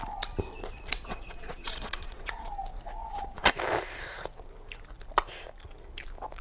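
Close-miked eating of snail curry and rice: wet chewing with lip smacks and mouth clicks, and one loud slurp about three and a half seconds in.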